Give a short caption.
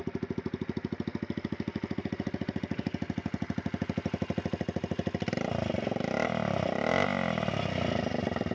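Suzuki GN125's air-cooled single-cylinder four-stroke engine idling steadily with an even exhaust beat.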